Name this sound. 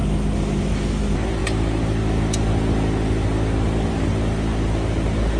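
machine hum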